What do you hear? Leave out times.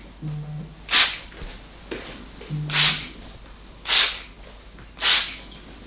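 Hands stroking and rubbing over the scalp in a head massage.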